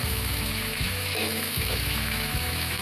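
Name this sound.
frying onions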